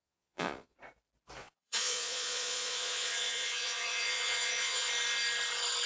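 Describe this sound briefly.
A series of sharp metal clicks and knocks as the table saw's rip fence is handled.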